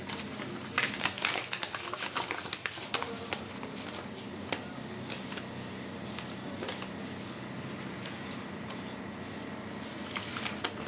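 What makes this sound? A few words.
paper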